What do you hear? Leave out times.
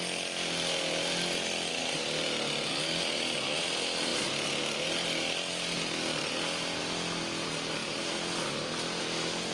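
Gas string trimmer (weed wacker) running continuously, its engine pitch wavering up and down as the throttle is worked.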